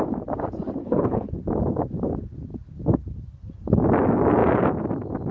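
Wind buffeting the microphone in irregular gusts, with a longer, stronger gust about three and a half seconds in.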